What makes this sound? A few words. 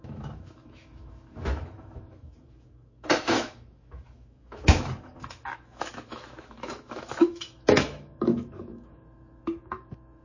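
knife chopping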